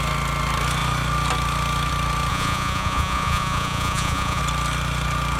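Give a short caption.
Kubota TR90 walk-behind rotary tiller's 6.8-horsepower engine running steadily under load as its tines churn through the soil, with a few sharp clicks along the way.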